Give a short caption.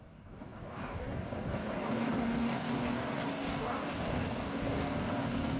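A Wooldridge 32-foot Super Sport Offshore Pilothouse motorboat running at speed: a steady engine drone under loud rushing water and wind on the microphone.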